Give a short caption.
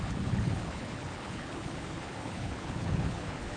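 Steady rain falling.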